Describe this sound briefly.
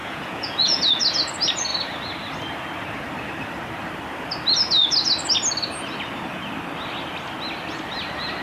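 Male meadow bunting singing.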